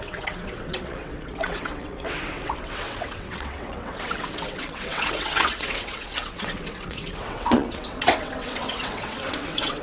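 Water trickling and splashing into a plastic bucket, with drips and scattered small knocks, as cloths are wrung out for cleaning. A couple of louder splashes come about two-thirds of the way through.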